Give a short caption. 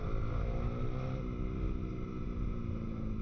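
Motorcycle engine running on the move, its pitch rising and falling slowly several times as the throttle opens and closes through the bends, with heavy wind rumble on the microphone.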